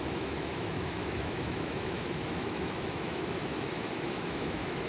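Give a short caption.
Heavy tropical rain pouring steadily on trees, roofs and the street, a dense unbroken hiss.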